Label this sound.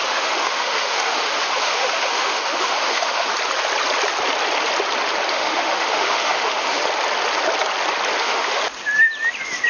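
stream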